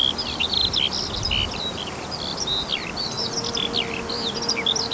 ERM fieldwork -Pagari, open field
waiting for a mine explosion
Ida-Virumaa, Estonia, 2 July 2010